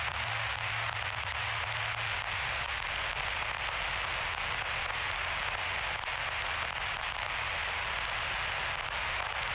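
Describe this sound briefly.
Dense static hiss and crackle like worn record surface noise.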